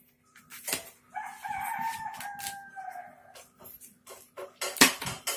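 A rooster crows once, a single held call of about two seconds starting about a second in and dropping a little at the end. Around it come knife strokes through a cucumber onto a cutting board: one knock just before the crow and a quick run of knocks near the end, the loudest sound here.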